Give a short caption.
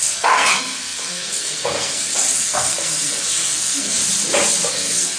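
Food sizzling as it fries in a pan.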